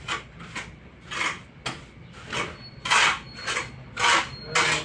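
Steel trowel scraping tile adhesive across the back of a floor tile, in short repeated strokes about two a second.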